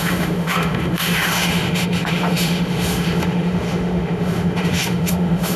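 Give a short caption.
Paper pages of an old catalog being handled and turned: a few short taps and rustles.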